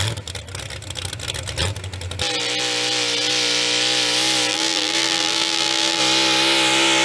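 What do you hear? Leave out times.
Modified pulling pickup trucks running flat out while dragging a pulling sled.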